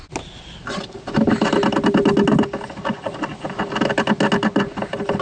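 A tail-light fixing screw being backed out with a screwdriver: fast, even rattling clicks over a steady whir, starting about a second in.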